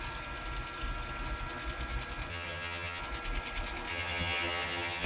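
AnaJet mP5i direct-to-garment printer's mechanism running, a steady motor hum with fast, even ticking, as the print carriage is put back in and secured. A single loud clunk near the end.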